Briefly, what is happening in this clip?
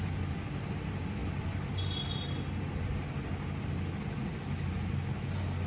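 Steady low hum and rumble under an even hiss.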